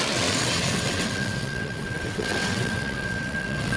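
Tail end of a double-stack intermodal freight train rolling past, its wheels rattling over the rails. The noise drops about a second in as the last well car goes by, and a steady high-pitched tone runs on after that.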